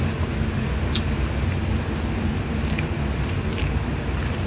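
A steady low rumble, with a few short, crisp crackles as a flaky puff pastry is pulled apart by hand on a plastic bag.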